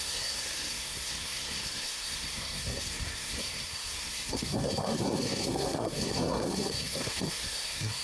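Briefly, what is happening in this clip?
Electric radio-controlled helicopter (Hurricane 500) lifting off and flying, with a steady high-pitched whine from its motor and rotor.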